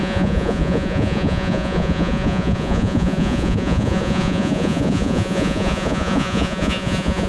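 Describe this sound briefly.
Freight train rolling past, its hopper, tank and box cars clattering steadily with the clickety-clack of wheels over the rails.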